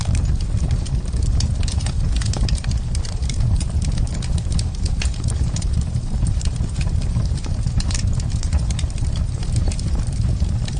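Wood fire burning in a fireplace: irregular sharp crackles and pops over a steady low rumble of flames, with one louder pop about halfway through.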